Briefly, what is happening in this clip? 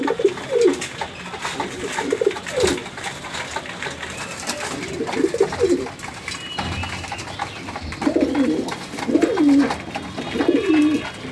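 Fancy pigeons cooing: low coos repeated in short runs. There are a couple of dull low thumps in the later part.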